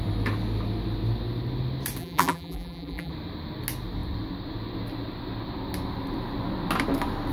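Scattered sharp clicks and taps of small headphone parts being handled and wire being snipped with scissors on a tabletop, the loudest about two seconds in, over a low steady hum.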